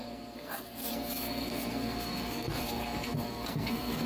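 Handling noise from a plunge saw being shifted and turned over on its track and table: light rubbing, then a few dull knocks in the second half, over a steady low room hum.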